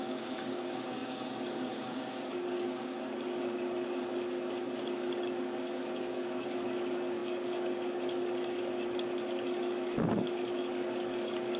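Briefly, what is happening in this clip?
Metal lathe running as a radius form tool takes a light finishing cut on a turning metal hub under a coolant mist spray: a steady machine hum with one clear pitch.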